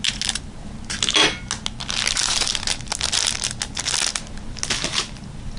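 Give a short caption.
Packaging being handled: plastic wrapping crinkles and rustles in two longer stretches, between sharp knocks of the cardboard box and its contents being set down on a wooden table.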